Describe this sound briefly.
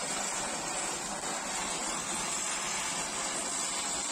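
Ground chakkar (ground spinner firework) spinning and spraying sparks.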